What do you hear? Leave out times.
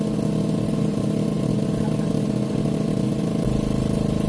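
A small engine running steadily at a constant speed.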